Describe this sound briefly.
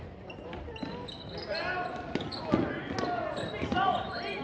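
A basketball bouncing on a hardwood gym floor during live play, its repeated sharp knocks echoing in a large hall, amid steady talk and calls from players and spectators.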